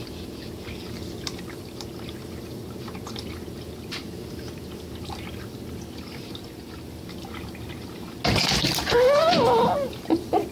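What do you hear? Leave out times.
Frog-spout cat water fountain running: a thin stream trickling steadily into the bowl over the low, steady hum of its small pump.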